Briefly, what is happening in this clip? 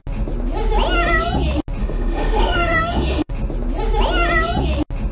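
A small child's voice saying "meow" in imitation of a cat. The same short clip repeats over and over.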